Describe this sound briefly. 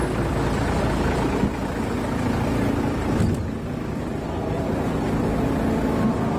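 Fire engine siren in a rapid yelp.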